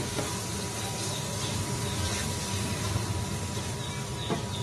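Chicken mince and spices sizzling steadily in hot oil in an aluminium pressure cooker as it is stirred with a silicone spatula, with a couple of faint clicks.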